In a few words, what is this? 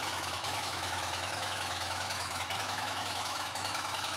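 motorcycle engine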